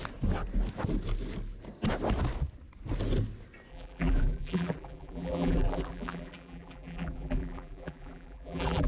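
Mountain bike ridden over a rough trail: irregular clattering and thumps from the bike hitting rocks and roots, over a steady low rumble.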